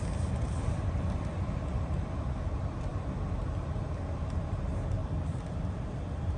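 Steady low road rumble of tyres on pavement and wind heard inside the cabin of a Rivian electric pickup cruising at highway speed, about 65 mph, with no engine note.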